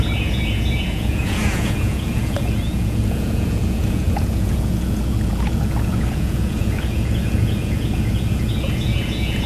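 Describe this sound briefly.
Outdoor river ambience: a steady low hum under groups of quick, repeated bird chirps.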